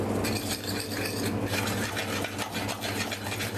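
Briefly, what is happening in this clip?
A metal spoon stirring and scraping crab meat in brown butter in a small stainless steel saucepan, with light clinks of the spoon against the pan.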